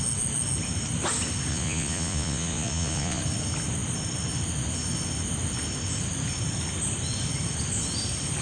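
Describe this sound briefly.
Lakeside ambience of insects chirring in a steady high buzz, with a regular pulsing chirp, over a low rumble.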